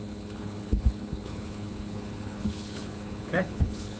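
Steady low mechanical hum of a meeting room picked up through the room's microphones, with a few soft low thumps about a second in and again later.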